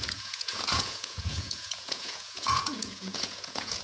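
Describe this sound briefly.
Plastic action figures and small toy parts being handled and knocked against a tabletop, giving irregular clacks and clicks.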